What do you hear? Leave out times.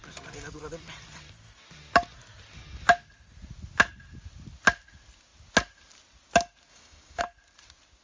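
Batoning: a wooden baton strikes the spine of a D2 steel bushcraft knife, driving the blade down into a chestnut log.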